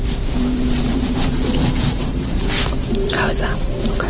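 Soft whispering, with faint steady tones held underneath.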